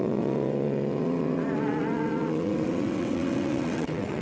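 Aprilia RSV4 RF's V4 engine pulling hard under acceleration, its note climbing steadily for about four seconds and then breaking off near the end at a gear change, with wind rush over the microphone.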